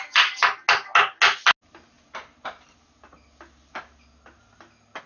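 A wooden mallet striking a chisel into wood: a quick run of sharp knocks, about three a second, that stops abruptly about two seconds in, then fainter, scattered taps over a faint steady hum.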